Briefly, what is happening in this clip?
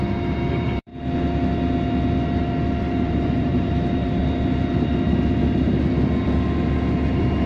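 Helicopter cabin noise in flight: the engine and rotor running steadily, several even tones over a dense rumble.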